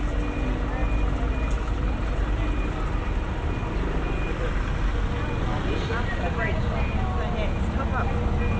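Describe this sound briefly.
People talking all around while two vans drive past close by.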